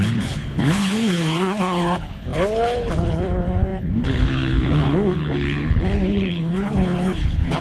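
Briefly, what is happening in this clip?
2019 KTM 125SX's 125cc single-cylinder two-stroke engine being ridden hard, revving up and down with the throttle.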